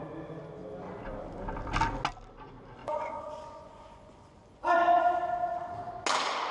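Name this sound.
impacts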